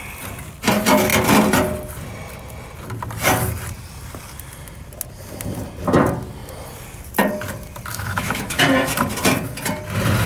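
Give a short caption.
Sticks being fed into a small backpacking wood stove: a series of knocks, scrapes and rubs of wood against the metal firebox.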